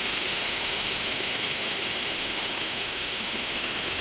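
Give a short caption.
Lego Technic plastic gearbox driven by a Power Functions electric motor, its gears meshing in a steady high whir.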